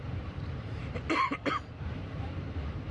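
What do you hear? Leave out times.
Subway train running across the Manhattan Bridge, heard from inside the car as a steady low rumble.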